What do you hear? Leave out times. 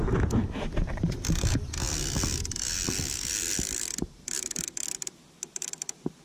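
Conventional fishing reel and rod being handled in a jon boat. Knocks and clicks come first.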